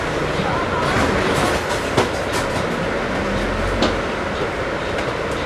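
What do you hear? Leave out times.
Inside a moving Volvo Olympian three-axle double-decker bus: steady engine and road noise with a low hum, broken by scattered clicks and knocks from the rattling body and fittings.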